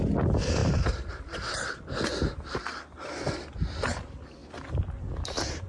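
A hiker breathing hard while climbing, in repeated hissy breaths, with footsteps and scrapes on rock and loose stone.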